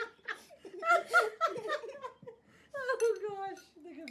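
Young girls laughing in quick repeated bursts, loudest about a second in, then a longer voice that falls in pitch near the end.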